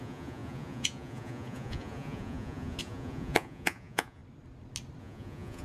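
Sharp clicks and knocks from hands straining at the stuck metal lid of a glass olive jar, about six of them, the loudest three close together near the middle. A steady low hum runs underneath.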